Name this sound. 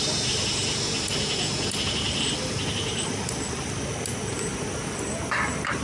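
insects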